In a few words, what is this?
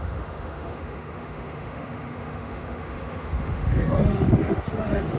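bus engine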